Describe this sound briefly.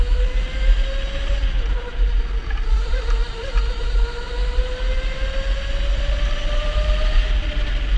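Electric go-kart motor whining at racing speed, its pitch rising and falling again and again with the kart's speed, over a steady low rumble.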